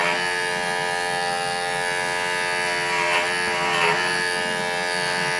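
Cordless electric hair clipper running steadily with a buzzing hum as it trims thick angora rabbit wool, its tone shifting slightly a few times as the blades work through the wool.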